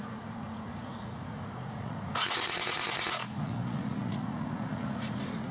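Airsoft electric gun (AEG) firing one full-auto burst about two seconds in, about ten shots a second for about a second, over a faint steady low hum.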